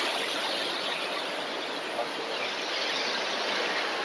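Heavy storm surf breaking and washing up the sand close by: a loud, steady hiss of waves and foam.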